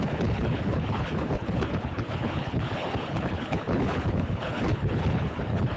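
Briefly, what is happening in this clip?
Loud wind buffeting the microphone at an open train window, over the rumble of the train running across a steel truss bridge.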